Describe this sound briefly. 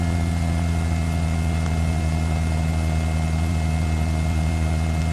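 Steady drone of a helicopter heard from on board: a constant low hum with several steady higher tones over it, unchanging throughout.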